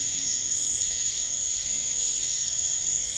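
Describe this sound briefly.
Night chorus of crickets and other insects: a steady high-pitched trill, with another insect calling in short, regular pulses over it.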